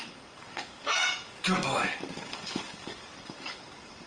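A Prague Ratter puppy gives two short, sharp barks on the "speak" command, about a second in and again half a second later.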